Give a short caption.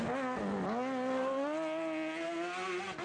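Race car engine revving hard.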